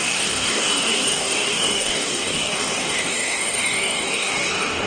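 Wheels of a DB passenger train's coaches squealing as the train rolls slowly along the platform: thin high squeal tones that waver in pitch over a steady rolling noise.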